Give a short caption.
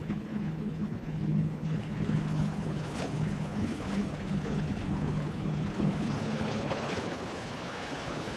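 Outboard-powered boats running at speed through rough water: a steady low engine drone under the hiss of wind, spray and churning waves, shifting in pitch as the boats change.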